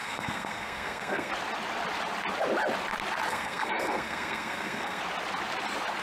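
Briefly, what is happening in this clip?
Small creek flowing in a steady rush of water, with scattered sharp clicks and knocks from handling fishing tackle.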